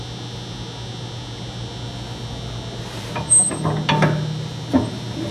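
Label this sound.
metal parts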